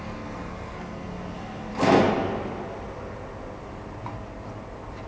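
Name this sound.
UV machine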